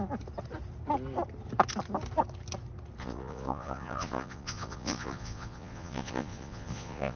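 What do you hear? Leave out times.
Backyard hens clucking and calling as they peck dried mealworms from an open hand.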